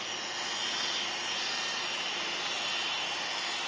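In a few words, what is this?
hair clippers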